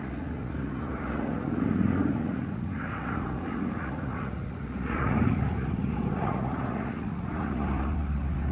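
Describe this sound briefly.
Douglas C-47 Dakota's two Pratt & Whitney R-1830 Twin Wasp radial piston engines and propellers droning as it flies past.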